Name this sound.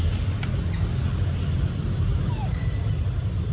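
insect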